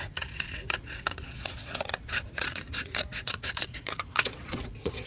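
Scissors snipping through thin cereal-box cardboard in many short, irregular cuts, a few a second, with one louder snip a little over four seconds in.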